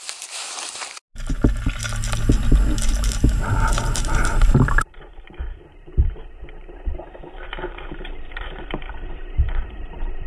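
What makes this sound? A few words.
underwater water flow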